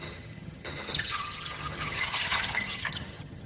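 Water poured into a glass baking dish that already holds water, splashing and bubbling; it starts suddenly about half a second in and stops near the end.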